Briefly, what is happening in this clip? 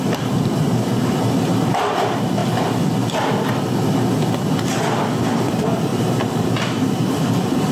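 Bakery kitchen work: repeated knocks and clatter of tools and trays over steady machine noise.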